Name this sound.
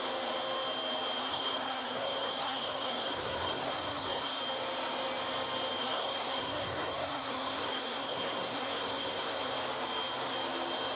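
CNC router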